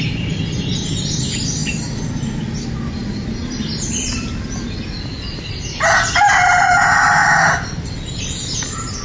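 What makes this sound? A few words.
rooster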